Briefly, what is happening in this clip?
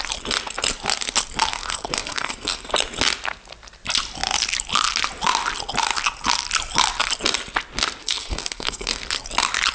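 Close-miked chewing of dry raw rice.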